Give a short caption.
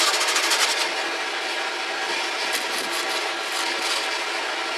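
Coarse emery cloth rubbed by hand in rapid back-and-forth strokes over the metal differential mating flange of a 1994 Toyota 4Runner's rear axle housing.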